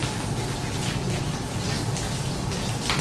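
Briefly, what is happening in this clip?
Food sizzling in oil on a steel teppanyaki griddle: a steady frying hiss with frequent small pops and spits, over a steady low hum.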